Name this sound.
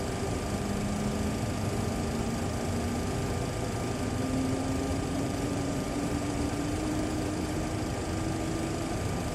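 jet engine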